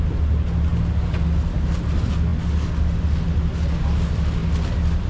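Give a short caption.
Passenger ferry's engine running steadily with a deep, even drone, under a rushing noise of wind on the microphone.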